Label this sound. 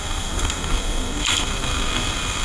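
keyboard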